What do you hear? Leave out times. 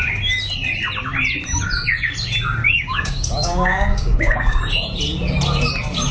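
White-rumped shama singing a fast, unbroken run of varied phrases: clear whistles, sweeping glides and rapid rattling notes.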